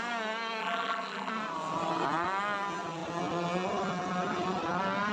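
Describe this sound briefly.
Several gas-powered RC racing boats with modified two-stroke chainsaw engines running flat out together, their overlapping engine notes sliding up and down in pitch.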